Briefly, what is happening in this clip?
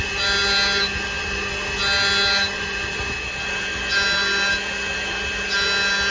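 Ringmaker jewelry CNC milling machine engraving a wedding band. Its spindle runs with a steady whine.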